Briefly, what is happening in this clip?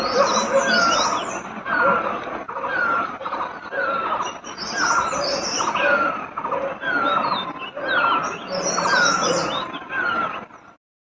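Forest birdsong.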